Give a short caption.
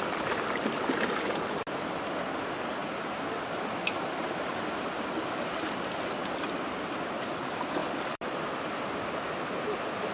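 Shallow rocky river rushing steadily over boulders through small rapids, with a few short, sharp sounds here and there.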